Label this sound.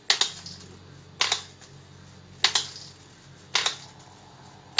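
solenoid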